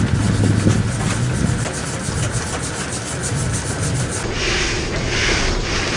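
A long-handled tool scraping and rubbing along concrete in repeated rough strokes, as a bunker silo's walls are cleaned down.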